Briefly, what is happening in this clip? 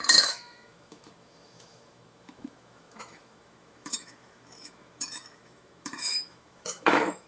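Scattered clinks and knocks of a measuring cup and a mesh flour strainer against a glass flour canister and a stainless steel mixing bowl as flour is scooped and sifted.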